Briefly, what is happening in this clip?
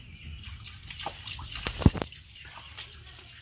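Water splashing and dripping as a small monkey's soapy hands are rinsed over a plastic tub.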